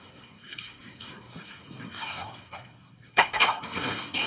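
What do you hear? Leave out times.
Dishes and cutlery clattering in a kitchen, first a few sharp clinks.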